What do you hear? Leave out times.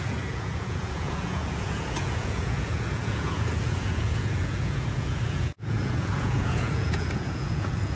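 Steady street traffic noise, the low hum of passing motor vehicles.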